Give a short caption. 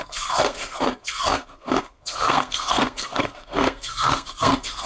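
Close-up biting and chewing of compacted shaved ice: a dense run of crisp crunches, one after another.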